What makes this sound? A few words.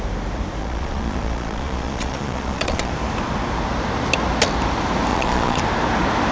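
ambulance siren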